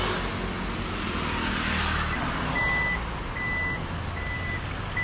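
A vehicle's reversing alarm beeping: four short, evenly spaced high beeps starting about halfway through, over a steady low engine rumble.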